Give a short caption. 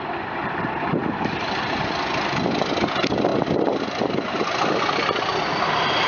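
A pair of Rail Operations Group diesel locomotives passing, their engines running and growing louder as they approach.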